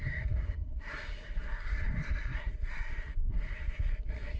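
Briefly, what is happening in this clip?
Crows cawing repeatedly, many short calls one after another, over a low, uneven rumble.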